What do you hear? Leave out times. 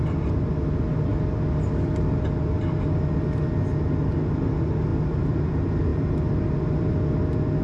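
Airbus A220's Pratt & Whitney PW1500G geared turbofan engines at climb power just after takeoff, heard from inside the cabin as a steady rush of engine and air noise with a constant humming tone running through it.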